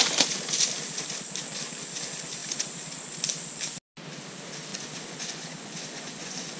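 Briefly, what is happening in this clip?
A mule's hooves crackling and crunching through dry leaf litter on the woodland floor as she walks in, over a steady faint high hum.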